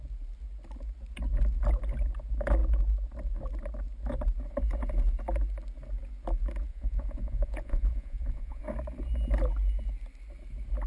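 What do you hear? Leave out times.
Sea water sloshing and splashing at the surface, heard through a waterproof camera housing at the waterline: a dull low rumble with many small splashes and knocks.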